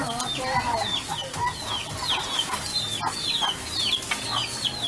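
Chicks peeping, a steady string of short high notes that fall in pitch, a few each second.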